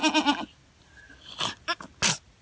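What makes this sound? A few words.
goat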